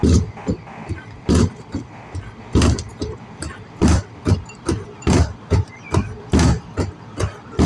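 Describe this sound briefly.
Punches landing on a freestanding punching bag.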